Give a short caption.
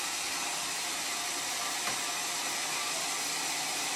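Homemade band sawmill running steadily, a constant machine hum with a faint whine.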